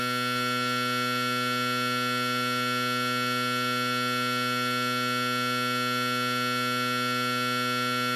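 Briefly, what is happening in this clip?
A steady, unchanging hum made of several held tones at once.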